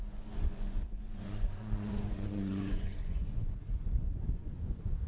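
Porsche 911 GT3's flat-six engine running steadily in slow traffic, heard from the cabin over a low road and wind rumble. Its drone fades after about three seconds, leaving the rumble.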